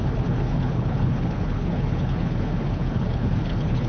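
Steady engine and road noise of a vehicle being driven, heard from inside the cab: an even low rumble with no breaks.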